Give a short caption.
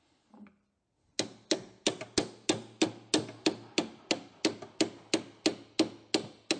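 Hammer blows driving out the pin that joins the hydraulic cylinder rod to the sharpening stone on a John Deere 6000-series forage harvester.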